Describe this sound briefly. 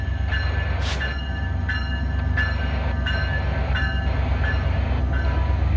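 VIA Rail F40PH diesel locomotive moving slowly past close by.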